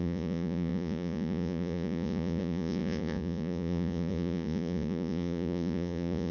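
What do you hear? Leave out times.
Steady wind rumble buffeting the microphone of a camera on a moving road bike, mixed with road noise. One sharp click late on.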